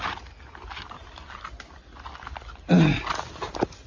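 Soft rustling and scraping of a cloth snake sack being handled and lowered onto dry, sandy ground. About three seconds in comes one short, loud voiced grunt or call that falls in pitch, and a small click follows.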